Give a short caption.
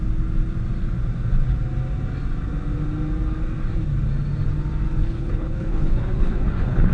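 Nissan GT-R driving, with a steady low rumble of engine and road.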